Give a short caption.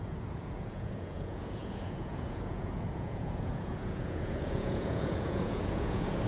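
Street traffic heard from a moving bicycle: engines and tyre noise of cars, motorcycles and a small truck.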